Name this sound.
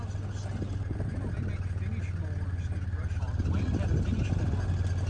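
UTV engine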